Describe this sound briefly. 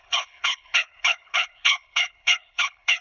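Wild turkeys calling.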